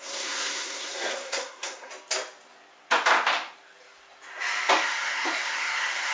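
A metal cooking pan handled in a kitchen: pots and pans clatter, with the loudest clatter a little past halfway. About four and a half seconds in, a steady hiss starts and runs on.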